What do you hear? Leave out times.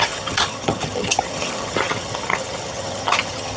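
A foam ink blending tool dabbing and scuffing in quick repeated taps along the edges of a card.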